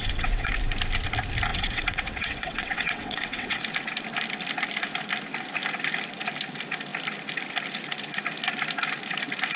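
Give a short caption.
Underwater sound picked up by a submerged camera: a steady crackle of many small sharp clicks.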